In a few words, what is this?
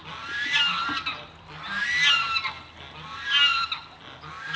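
goose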